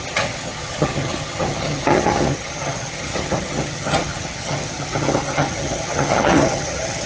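Clay roof tiles knocking and clinking as they are shifted about on the roof overhead: scattered light knocks, the loudest about six seconds in.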